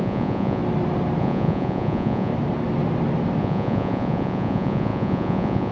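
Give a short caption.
Scania P410 truck driving at a steady speed: a constant engine drone with a faint steady hum over road and tyre noise.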